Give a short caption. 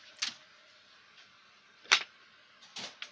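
Sharp plastic clacks and knocks from the fold-down table on a train seat back and its sliding PUSH latch being worked by hand: about five irregular clicks.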